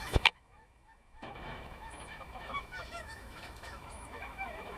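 Geese honking, many overlapping calls in the background. Two sharp knocks come about half a second in, followed by a brief near-silent drop-out before the calls resume.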